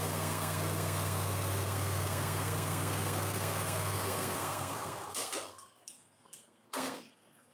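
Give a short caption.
Cub Cadet zero-turn mower engine running steadily, just started, as the mower is driven off the trailer.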